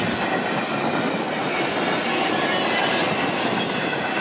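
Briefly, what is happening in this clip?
Freight train cars rolling past at speed: steady wheel-on-rail rumble with clickety-clack over the rail joints and thin wheel squeal.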